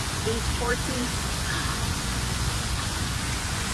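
Steady outdoor noise of wind buffeting a phone microphone, a rough rumble with hiss over it, broken by one short spoken word about a second in.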